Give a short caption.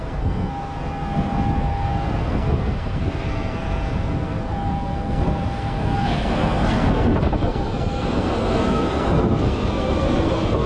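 London Underground Central Line 1992 Stock train running into the platform and slowing, its motor whine falling slowly in pitch over rumbling wheels.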